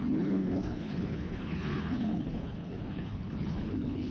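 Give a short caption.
Motocross dirt bike engine heard up close from the rider's own bike, revving up and down as it is ridden hard, its pitch rising and falling again and again through throttle and gear changes.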